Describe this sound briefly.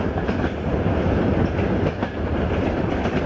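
Indian Railways express train running at speed, heard from an open coach door: a loud, steady rumble with the clickety-clack of the coach wheels over rail joints, mostly while passing through a tunnel.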